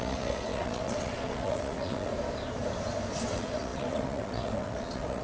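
Potter's wheel spinning with a steady hum, with faint, scattered wet squelches and clicks from hands working soft clay on it.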